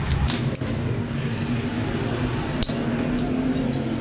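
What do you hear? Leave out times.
Scattered metal clicks and clinks of pliers and a screwdriver working at a foot pump's fitting to get its pin out, over a steady low hum.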